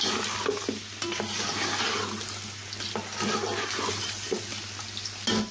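Mutton pieces sizzling in hot oil with onions, tomatoes and green chillies as they are stirred and fried (bhuna) in a pan, with scattered clicks and scrapes of the stirring and one louder knock near the end.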